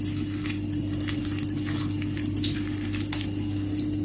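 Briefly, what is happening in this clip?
Fingers squeezing and mixing a wet masala paste in a stone mortar: faint squishing with scattered small clicks, over a steady low hum.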